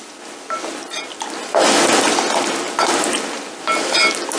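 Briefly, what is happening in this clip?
Wooden spoon stirring a thin sauce of melted margarine, milk and mineral water in a glass bowl. The swishing is faint and comes in a few short spells, with near silence between them.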